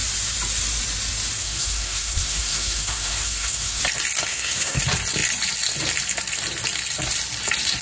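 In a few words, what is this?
frying food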